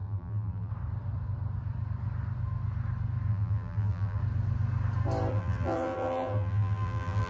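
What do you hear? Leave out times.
Union Pacific diesel freight locomotives approaching and drawing close, their engines rumbling steadily and growing louder.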